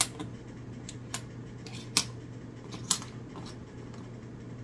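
About six short, sharp clicks of hard plastic Lego pieces being picked up and handled on a wooden tabletop, spaced irregularly, the first the loudest.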